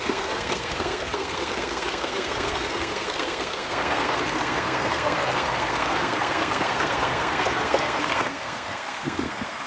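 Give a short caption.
Water from a backyard koi pond's rock-lined stream and small waterfalls, splashing and trickling over stones into the pond as a steady rush.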